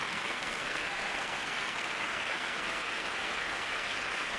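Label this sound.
applause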